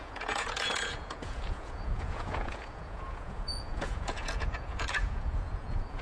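Metal latch and fittings of a wooden field gate clinking and knocking as a hiker opens it and passes through, with a cluster of knocks about half a second in and more a few seconds later. Wind rumbles on the microphone underneath.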